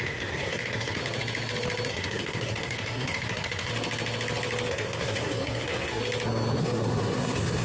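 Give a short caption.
Vacuum cleaner running steadily as its hose and bristle brush tool suck up crunchy debris from carpet, with constant crackling and rattling of bits drawn into the hose.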